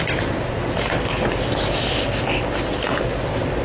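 Sheet of A4 paper being folded and creased by hand: faint rustling with a few short crackles, the loudest about three seconds in.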